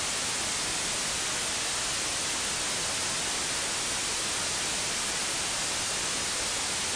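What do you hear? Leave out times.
Steady, loud static hiss like white noise, unchanging throughout, with no engine or drilling sound to be picked out in it.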